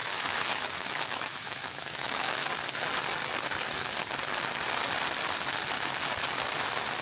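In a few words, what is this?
rain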